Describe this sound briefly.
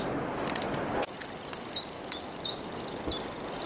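Common chiffchaff singing.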